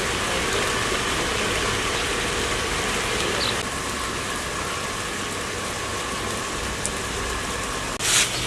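Steady rain falling outdoors, an even hiss that drops slightly in level about three and a half seconds in. Near the end, a brief sharp noise stands out above the rain.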